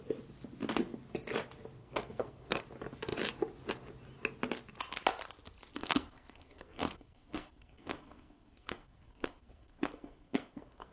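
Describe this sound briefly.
Close-miked eating of chocolate-coated ice cream bars: a rapid run of sharp crunches as the chocolate shell cracks, with chewing and mouth sounds in between.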